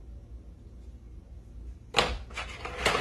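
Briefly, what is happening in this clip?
Rustling and handling of black vinyl wall-decal pieces in a shallow cardboard box.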